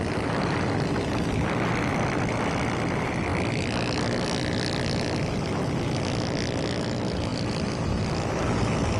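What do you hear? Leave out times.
Motorcycle engine running steadily at cruising speed, around 85–100 km/h, under heavy wind rush over the microphone.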